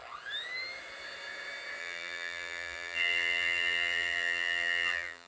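Electric hand mixer running with its wire beaters in a glass bowl of egg whites and sugar, whipping meringue: the motor whirs up to speed at the start, runs steadily, grows louder about three seconds in, then is switched off and winds down near the end.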